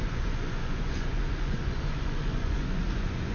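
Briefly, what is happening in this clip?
Double-decker bus heard from the upper deck while under way: a steady low engine and road rumble.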